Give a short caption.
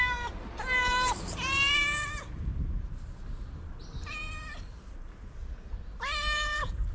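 Street cat meowing loudly again and again: one short meow.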